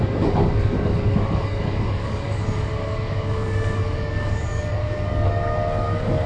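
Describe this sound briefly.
Interior running sound of a JR East E531 series electric train accelerating: the traction motor whine rises slowly in pitch over a steady low rumble of wheels on rail.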